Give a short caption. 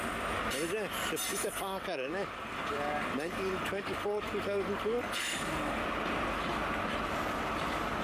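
InterCity 125 High Speed Train running slowly past: the Class 43 diesel power car's engine hums with a steady whine, and the wheels click over rail joints and pointwork as the Mark 3 coaches roll by.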